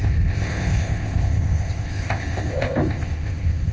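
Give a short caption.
Heavy diesel construction machinery running with a steady low rumble.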